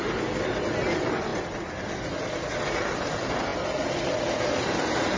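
Truck engine running steadily.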